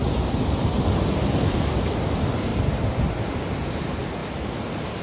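Ocean surf washing onto the beach, with wind buffeting the microphone as a fluttering rumble.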